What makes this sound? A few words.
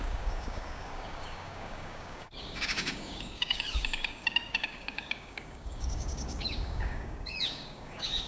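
bird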